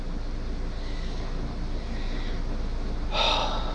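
A person's short, noisy breath near the end, over a steady low background hum.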